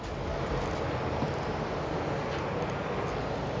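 Steady rushing air noise with no breaks or changes, typical of a spray booth's ventilation airflow.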